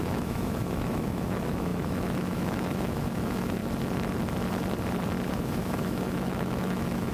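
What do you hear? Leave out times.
DJI Phantom 2 quadcopter's four brushless motors and propellers running steadily while hovering, picked up close by the camera mounted on the drone: a constant hum over a rushing noise.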